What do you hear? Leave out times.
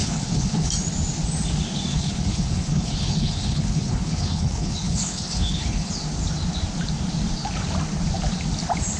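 Wild birds chirping and singing over a steady low rumble of outdoor background noise.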